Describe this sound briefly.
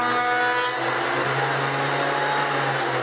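Metabo DH330 benchtop thickness planer running.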